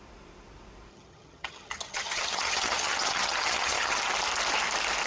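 Audience applauding. For about two seconds there is only a quiet hall, then a few scattered first claps, and the whole audience joins in dense, steady applause.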